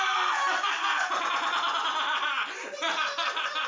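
A man laughing loudly in rapid ha-ha pulses, starting abruptly and breaking off for a moment just before three seconds in. It is a mock-evil laugh meant to frighten a child.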